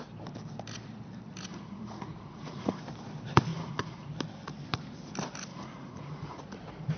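A football being juggled: irregular sharp taps of the ball off feet and body, the loudest about three and a half seconds in, with a few brief scuffs on artificial turf and a steady low hum behind.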